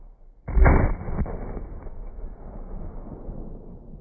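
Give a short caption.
10-pounder Parrott rifled cannons firing black-powder charges: the rolling echo of one shot fades away.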